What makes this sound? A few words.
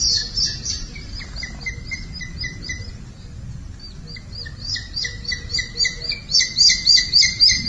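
eagle chick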